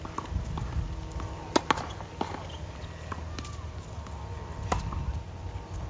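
Tennis rally on a hard court: sharp pops of rackets striking the ball and the ball bouncing, every second or two, with some hits louder and nearer than others, over a low steady rumble.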